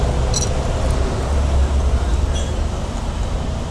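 Road traffic going by: a low rumble, heaviest for the first two seconds and then easing off, with a couple of faint clicks over it.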